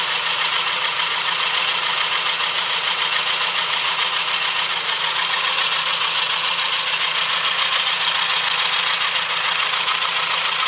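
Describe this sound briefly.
1936 Indian Four's air-cooled inline four-cylinder engine idling steadily, at an even pace and level throughout.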